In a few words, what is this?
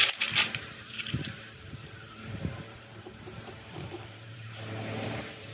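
metal parts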